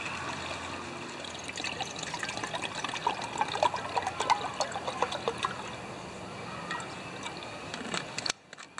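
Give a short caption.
Shallow creek water trickling steadily.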